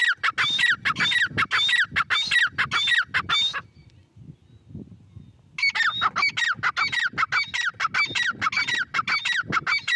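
Grey francolin calling: a fast string of shrill, repeated notes, each dropping in pitch, about two to three a second, in two bouts with a pause of about two seconds near the middle. It is labelled as a female's call.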